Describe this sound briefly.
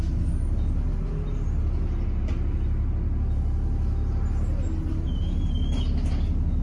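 On board a Volvo B7TL double-decker bus on the move: its Volvo D7C six-cylinder diesel and ZF Ecomat automatic gearbox are running.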